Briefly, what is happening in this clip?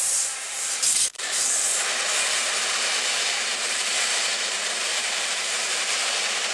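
Freight train passing.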